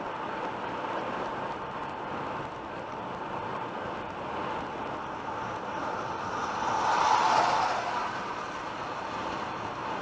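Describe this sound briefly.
Steady road noise heard from inside a car at highway speed: tyre and engine hum.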